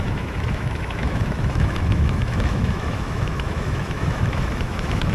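Wind buffeting the microphone over the rumble and rattle of a mountain bike riding down a rough trail, with a few sharp knocks, two of them near the end.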